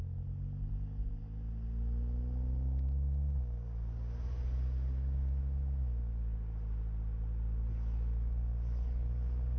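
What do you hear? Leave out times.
Volkswagen Golf 7 GTI Clubsport's turbocharged 2.0-litre four-cylinder heard at the tail through a 76 mm Friedrich Motorsport cat-back exhaust with pre-silencer.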